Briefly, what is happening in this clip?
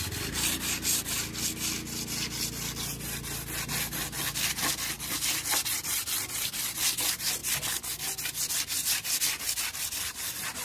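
Sandpaper rubbed by hand over the epoxy-coated wooden hull of a boat in quick, even back-and-forth strokes.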